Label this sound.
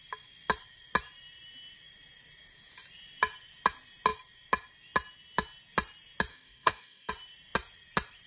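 hammering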